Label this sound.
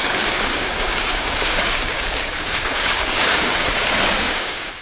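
water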